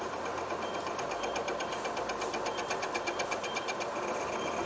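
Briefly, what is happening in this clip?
Horizontal milling machine cutting the T-slot of a stamping-press base plate: steady machining noise of the cutter in the metal over the spindle's drive, with a high ringing tone.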